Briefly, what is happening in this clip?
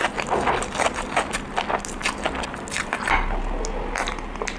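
Close-miked eating: biting and chewing bread and spicy chicken curry, heard as a fast, irregular run of sharp mouth clicks and smacks.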